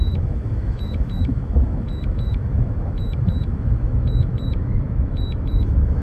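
Drone remote controller beeping in short high double beeps about once a second: the alert during the DJI Mavic Air 2's return-to-home under a strong-wind warning. Under it runs a steady low rumble.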